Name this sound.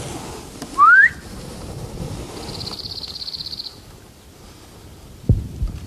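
thumping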